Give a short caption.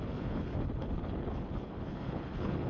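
Airflow of a paraglider in flight buffeting the camera's microphone.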